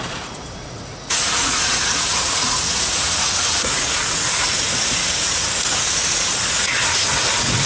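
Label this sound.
hose spray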